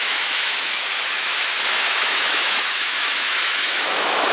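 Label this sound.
ocean surf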